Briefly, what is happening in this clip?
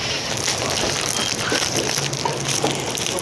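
Plastic shopping basket of packaged foods and cup noodles being carried and set on a table, with packaging crinkling and items clattering as they are lifted out.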